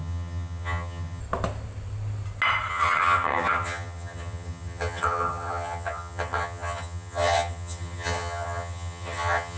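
Metal cookware clinking and clattering a few times, the loudest sharp clinks about two and a half seconds in, followed by softer scattered knocks.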